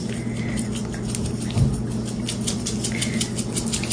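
Za'atar spice blend pattering onto sliced vegetables as it is sprinkled, a quick run of fine ticks, with a low thump about two seconds in. A steady low hum sits under it.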